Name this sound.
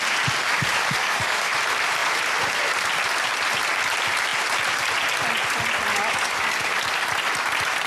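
audience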